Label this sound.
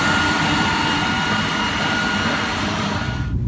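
robot vacuum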